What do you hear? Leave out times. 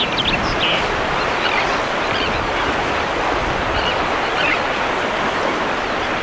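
Steady wash of wind and choppy estuary water.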